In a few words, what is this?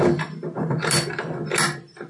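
rotary tool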